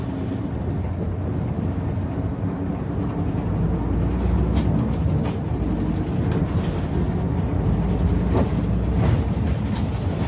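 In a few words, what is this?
bus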